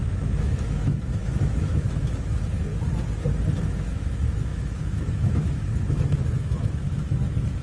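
Jeep driving over a muddy, rutted dirt track, heard from inside the cabin: a steady low rumble of engine and tyres.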